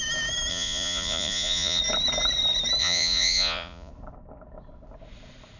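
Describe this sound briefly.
A stovetop kettle whistle rising steadily in pitch and getting louder.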